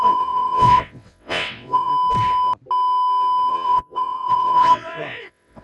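A loud, steady one-tone beep, the kind used to bleep out speech, sounding four times (about a second, under a second, then two longer stretches almost back to back), with voices shouting underneath and in the gaps.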